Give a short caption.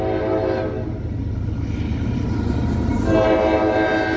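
A Norfolk Southern manifest freight train led by a GE AC44C6M locomotive sounds its multi-note air horn.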